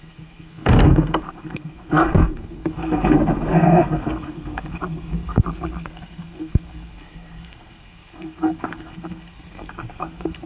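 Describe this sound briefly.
Underwater noise picked up through a speargun-mounted camera.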